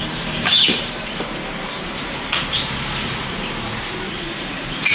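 A plastic tarp being dragged and flung over a stack of styrofoam boxes on a truck bed: two short, loud scraping rustles about four seconds apart, with a fainter one between, over a steady low hum.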